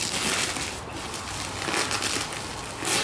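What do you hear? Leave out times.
Bubble wrap and plastic sheeting rustling and crinkling as it is pulled open by hand, in a few surges.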